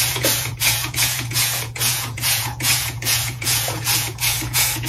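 Handheld spray bottle of aloe vera juice and leave-in conditioner being pumped rapidly, about four short misting hisses a second, sprayed onto hair.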